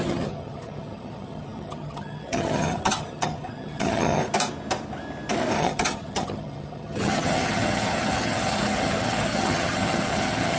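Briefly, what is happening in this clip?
1335M industrial sewing machine stitching a mattress border with pleated corners.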